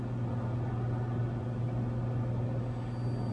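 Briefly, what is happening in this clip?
Cessna 182's piston engine and propeller droning steadily in flight, heard inside the cabin as an even, low hum.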